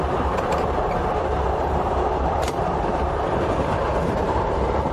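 Passenger train running at speed, heard from inside a carriage: a steady rumble and rush of noise. A couple of faint clicks come about a second in and again near the middle.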